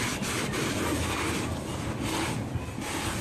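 A damp cloth rubbing back and forth over a painted wooden tabletop: soft, repeated wiping strokes, a few a second.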